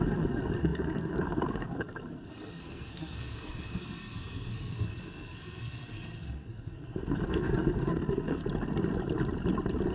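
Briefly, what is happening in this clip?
Scuba diver breathing through a regulator underwater.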